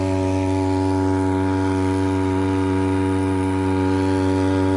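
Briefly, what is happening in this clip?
Small 2 hp two-stroke outboard motor, built around a grass-trimmer engine, running under way at a steady throttle. It gives one even engine note that holds the same pitch throughout.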